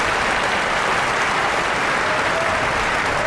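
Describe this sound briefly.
Theatre audience applauding steadily, with a few voices calling out over the clapping.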